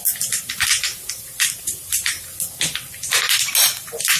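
Mustard and cumin seeds crackling in hot oil in an iron kadhai, with irregular sharp pops a few times a second: the seeds spluttering as the oil tempering (vaghar) gets going.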